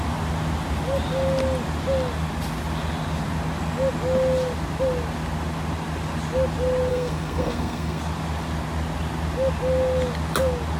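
A dove cooing a three-note phrase, short, long, short, repeated four times about every three seconds over a steady low hum. A single sharp click sounds near the end.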